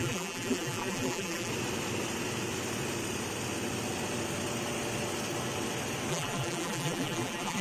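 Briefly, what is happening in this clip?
Rice husk and bran pulverizing mill running steadily under load, grinding bran into fine bekatul powder.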